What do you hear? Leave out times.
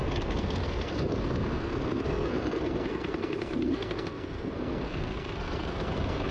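Beta enduro dirt bike engine revving up and down again and again as it is ridden along single track, with a steady rush of wind on the microphone underneath.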